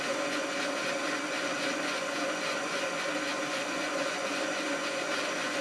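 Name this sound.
stand mixer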